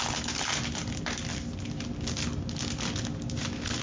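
Plastic bag packaging around a set of planner pads crinkling as it is pulled open. The crinkling is densest in the first second, then comes in scattered short rustles.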